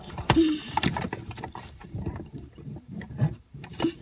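Irregular knocks, taps and rustles of a cardboard box fort and a hand-held battery LED lantern being handled close to the microphone.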